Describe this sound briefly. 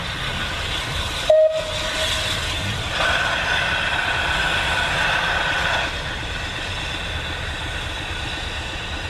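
A steam-and-diesel passenger train, L&Y Class A 0-6-0 tank engine 52322 with Class 24 diesel D5054, running slowly past with a steady low rumble.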